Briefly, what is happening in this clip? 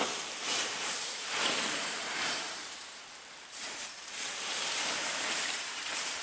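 Water poured from a bucket onto a campfire's hot ashes to douse it, splashing and steaming on the embers.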